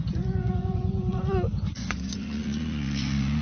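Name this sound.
ATV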